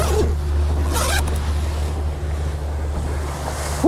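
Boat under way: a steady low engine drone under rushing water and wind buffeting the microphone. Near the end a man's short loud whoop.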